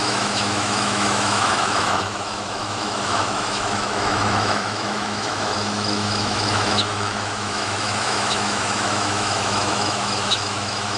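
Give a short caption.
Vintage Emerson 75048 DC desk fan with steel blades running steadily, run on AC through an added bridge rectifier. Its motor gives a steady hum under the rush of air off the blades. Crickets chirp in a fast pulsing rhythm in the background.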